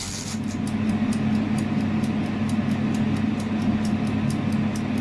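Tefal air fryer running with a steady fan hum while its mechanical timer dial ticks rapidly, several ticks a second, counting down the cooking time. A bell dings right at the end.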